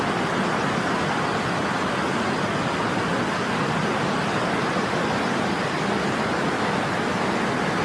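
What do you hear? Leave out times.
Water rushing over a low concrete weir and gushing from several pipe outlets into churning white water: a steady, unbroken rush of falling water.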